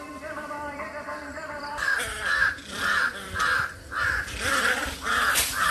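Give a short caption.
An animal calling.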